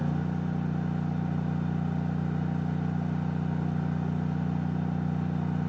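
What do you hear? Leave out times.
An engine idling steadily, heard from inside a vehicle.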